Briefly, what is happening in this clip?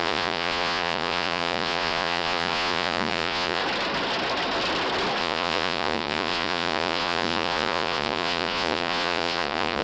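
Extreme hailstorm: hail and rain pelting down hard in strong wind, a loud, steady, unbroken hiss of ice striking the ground and surfaces.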